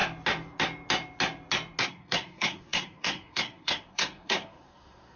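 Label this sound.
hammer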